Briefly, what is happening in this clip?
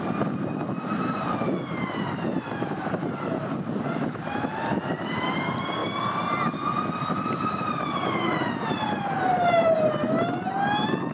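An emergency vehicle's siren wailing.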